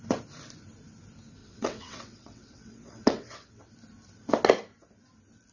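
Kitchen knife slicing red chilies on a plastic cutting board: separate sharp knocks of the blade hitting the board, a second or so apart, with a quick run of strokes about three-quarters of the way through.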